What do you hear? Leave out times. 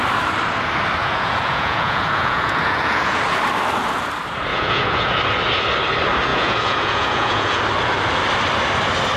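Boeing 737 airliner on final approach with gear down, its jet engines giving a loud steady roar with a high whine that slowly falls in pitch as it passes.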